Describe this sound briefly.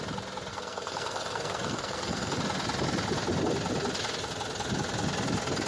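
Mahindra 475 DI tractor's four-cylinder diesel engine idling with a steady clatter, with a few low thumps along the way.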